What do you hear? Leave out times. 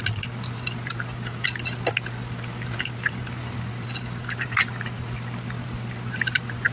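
A gray tabby cat eating dry kibble from a bowl.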